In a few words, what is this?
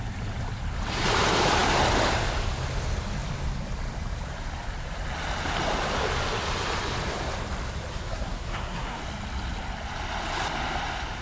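waves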